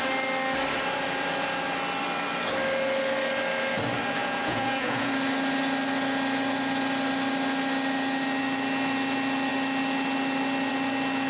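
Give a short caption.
Hydraulic pump unit of a 100-ton Accurpress 710010 press brake running with a steady, strong low hum. The tone briefly breaks or shifts a few times.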